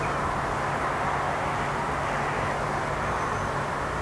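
Steady rushing drone of a train approaching the level crossing, growing slightly louder.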